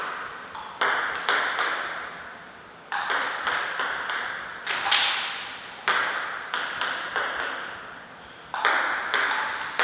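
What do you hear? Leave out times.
A table tennis ball clicking off the bats and table in fast rallies: runs of quick, evenly spaced clicks, broken by short pauses between points.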